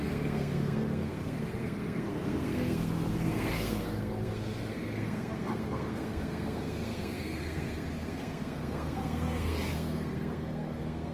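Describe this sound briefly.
A Taoist xiaofa ritual troupe chanting an incantation in unison: a group of men's voices holding long, steady tones.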